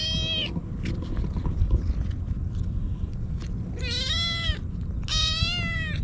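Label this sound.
cat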